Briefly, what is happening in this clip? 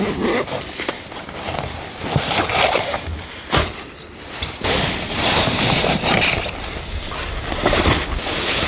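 Mystery Ranch Coulee 40-litre backpack being handled and unpacked: nylon fabric rustling, a zipper, and several sharp clicks and knocks.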